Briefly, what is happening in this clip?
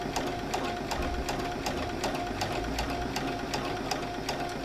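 Domestic sewing machine running at a steady speed for free-motion stitching, its needle ticking rapidly and evenly over a steady motor whine. It is sewing cable stitch, with thick thread wound in the bobbin.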